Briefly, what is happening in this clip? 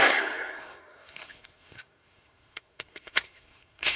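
Shots from a Faxon Bantam 9mm pistol-caliber carbine.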